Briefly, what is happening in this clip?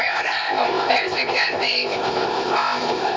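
Speech only: voices talking and chattering.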